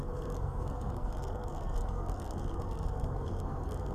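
Steady road noise and engine drone of a moving car, recorded from inside the cabin by a dashcam. It is a low rumble with a faint steady hum and no distinct events.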